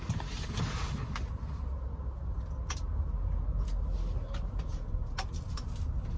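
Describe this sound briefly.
Handling noise of plastic car trim and small install parts.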